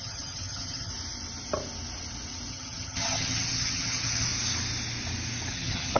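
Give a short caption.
Refrigerant hissing steadily out of a leak in a Carrier unit's aluminum evaporator coil, a blowing leak that has left the system low on refrigerant.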